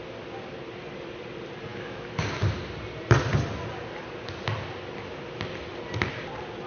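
A volleyball being hit and bouncing on a hardwood gym floor: about half a dozen thuds with a reverberant echo, the loudest about three seconds in.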